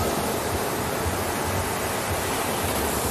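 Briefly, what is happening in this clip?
Ocean surf breaking on a beach.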